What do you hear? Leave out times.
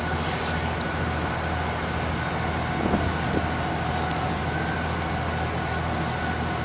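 Harbour passenger ferry's engines running steadily under way: a low, even drone with a faint steady whine above it, over a haze of wind and water noise.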